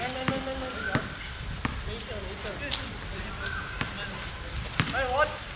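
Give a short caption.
A basketball bouncing irregularly on an outdoor concrete court during a pickup game, among players' shouts and calls.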